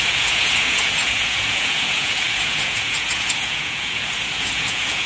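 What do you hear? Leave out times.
Steady faint hiss of rain falling outside, with scattered faint light ticks and scrapes of a needle file working a small 3D-printed PLA part.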